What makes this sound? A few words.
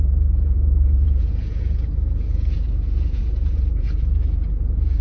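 car rumble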